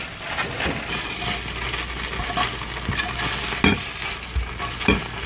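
Egg whites and broccoli sizzling in a nonstick frying pan while a silicone spatula stirs and scrapes through them, with two sharp knocks about three and a half and four and a half seconds in.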